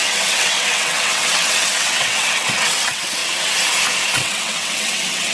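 Ground beef with chopped onion and green pepper sizzling steadily in a frying pan, with a few soft knocks of a spatula against the pan about halfway through.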